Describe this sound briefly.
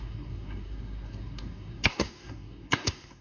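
Wooden subwoofer cabinet panels being nailed together.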